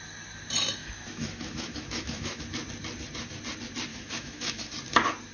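Kitchen knife sawing through fresh ginger root on a wooden chopping board: quick back-and-forth strokes, about five a second, then a louder knock near the end as the blade comes down on the board.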